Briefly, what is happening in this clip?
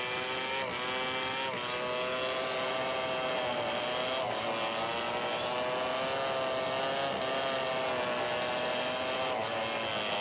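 Stihl 070 two-stroke chainsaw running at full throttle while cutting through a large bengkirai hardwood log. Its engine pitch wavers up and down as the chain loads in the wood.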